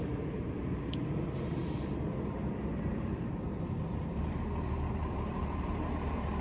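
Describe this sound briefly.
Fairfax Connector transit bus pulling in to the stop.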